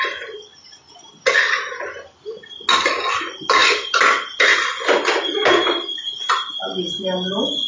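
A metal spoon scraping and knocking inside a pot while stirring in washed rice and lentils, in a quick series of strokes. A woman's voice comes in briefly near the end.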